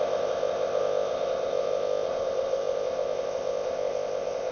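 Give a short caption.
Klughen portable air compressor running with a steady, even motor hum.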